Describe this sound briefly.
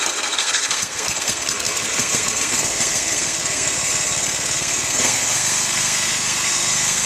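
Toro riding mower's 11 hp Briggs & Stratton I/C 400 cc single-cylinder engine running warm just after a restart.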